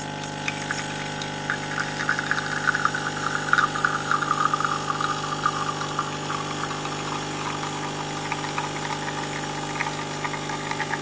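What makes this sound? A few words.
espresso machine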